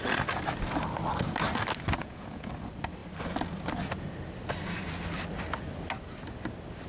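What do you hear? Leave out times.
Scattered light clicks.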